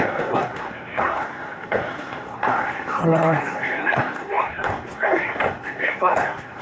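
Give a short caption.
Indistinct talking mixed with scattered light thumps and taps: footfalls and body movement of people exercising on a room floor.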